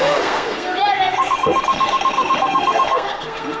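A telephone ringing with a rapid trill, starting about a second in and lasting about two seconds, after a person's voice in the first second.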